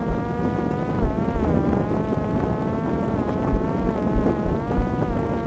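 Parrot Disco fixed-wing drone in flight: its electric motor and rear pusher propeller give a steady buzzing whine whose pitch wavers and dips slightly a few times, over a low rush of wind on the on-board microphone.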